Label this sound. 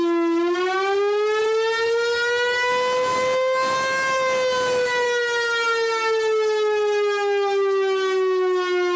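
civil defense siren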